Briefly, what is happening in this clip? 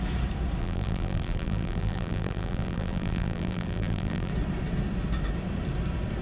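Freight train of railroad tank cars rolling steadily past, a continuous rumble of wheels on rail.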